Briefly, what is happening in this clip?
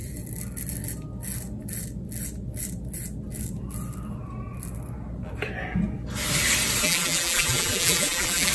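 Above the Tie Atlas H2 safety razor scraping through a long beard's growth in a run of short strokes.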